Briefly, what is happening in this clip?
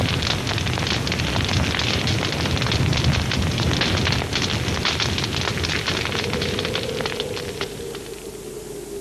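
Dry grassland burning.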